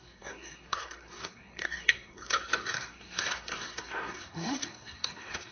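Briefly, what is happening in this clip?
Cardboard tube of a refrigerated cinnamon roll can being peeled and torn open, with a metal utensil scraping and clicking against it in short irregular scrapes.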